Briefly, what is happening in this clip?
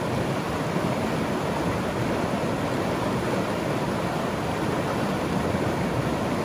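Fast-flowing river rushing over shallow rapids: a steady, unbroken whitewater rush.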